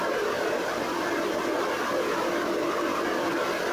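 Fish curry boiling in a steel pot on a gas stove at high flame: a faint, steady hiss.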